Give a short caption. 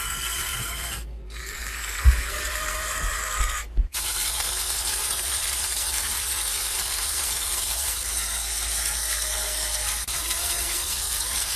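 Lego Technic machine's electric motors and gear trains running as they move socks through the rollers.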